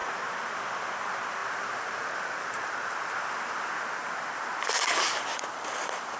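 Dry leaves and twigs rustling and crackling in a short burst about four and a half seconds in, with a few single snaps after it, over a steady even background noise.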